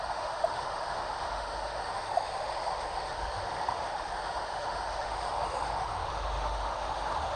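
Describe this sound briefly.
Steady rushing of flowing water, as from a stream or small waterfall.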